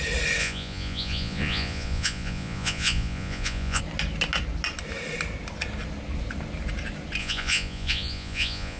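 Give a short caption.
A pointed metal pick scraping and ticking irregularly against the inside of a Honda CT110 carburettor float bowl, breaking through a crust of varnish left by old fuel. Birds chirp in the background.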